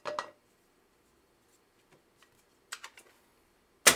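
Hands opening and handling a foil trading-card pack. There is a short crinkle near the start, a few light clicks about three seconds in, and a sharp, loud tap of the cards on the table just after four seconds, the loudest sound.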